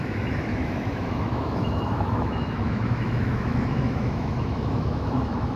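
Steady low rumble that grows slightly louder. From about one and a half seconds in, a faint high ding repeats about every half second from the railroad crossing's warning bell while the barriers are down and the lights flash.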